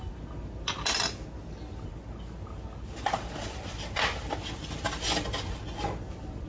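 Handling noises from plastic-gloved hands working with a mixing bowl and containers: a brief rattle of clicks and rustling about half a second in, single sharp clicks about three and four seconds in (the second is the loudest), then softer rustling.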